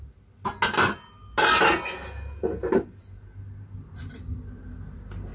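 Metal cookware clattering: a few sharp clanks with a short ring in the first three seconds, the loudest about one and a half seconds in, as the pot of simmering kocheh is handled.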